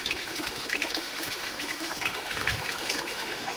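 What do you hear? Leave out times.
Water running steadily from a tap, filling for laundry.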